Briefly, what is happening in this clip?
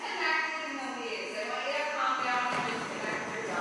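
Indistinct voices talking.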